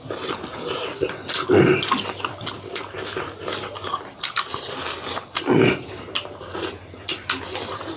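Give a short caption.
Two people chewing and biting food eaten by hand, close to the microphone: wet chewing with small crunches and clicks.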